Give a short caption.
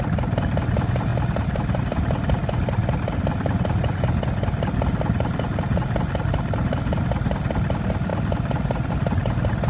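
Small vintage stationary engines running steadily on bottled propane gas. The first runs with a steady high tone over its beat.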